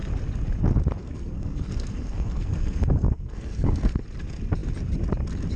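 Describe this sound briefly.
Downhill mountain bike descending a dirt trail: steady wind buffeting on the camera microphone and tyre noise on loose dirt, with frequent sharp knocks and rattles from the bike over bumps.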